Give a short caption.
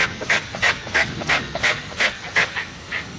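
Eastern imperial eagle calling.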